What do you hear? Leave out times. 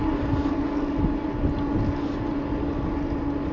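Wind buffeting the microphone with a steady hum while riding.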